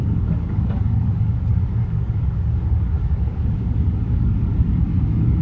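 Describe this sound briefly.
A steady, uneven low rumble with no clear pitch.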